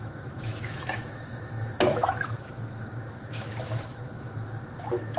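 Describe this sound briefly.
Broth poured by the ladleful into a pot of fried vegetables and tomato paste, stirred with a wooden spatula, with the ladle and spatula knocking against the pot now and then. A low steady hum runs underneath.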